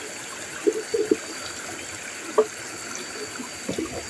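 Shallow rocky stream trickling and gurgling steadily, with a few short faint taps scattered through.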